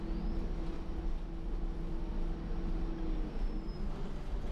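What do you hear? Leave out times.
2015 Gillig Advantage transit bus running, heard from inside the cabin: a steady low engine and road rumble under drivetrain whines that rise, hold and fall with the bus's speed.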